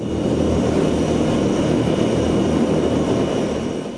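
Tupolev Tu-142's four Kuznetsov NK-12 turboprop engines running with their contra-rotating propellers turning: a loud steady drone with a thin, steady high whine over it.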